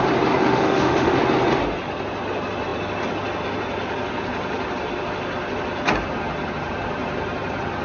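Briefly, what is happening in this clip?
TOS W100A horizontal boring machine running with a steady electric hum.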